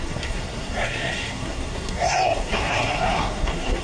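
Distant people calling out in short, high shouts twice, with a few sharp knocks about three seconds in.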